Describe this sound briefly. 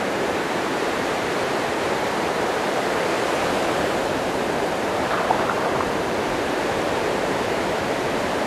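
Gentle, wind-driven summer surf washing continuously onto a sandy beach, a steady rushing hiss of small breaking waves.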